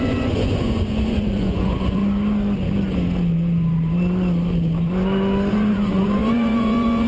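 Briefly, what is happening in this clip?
Supercharged Acura RSX Type S 2.0-litre four-cylinder engine, heard from the hood, revving up and down hard as the car is driven through an autocross course. The Jackson Racing supercharger whines along with the revs, and the tires squeal through the turns.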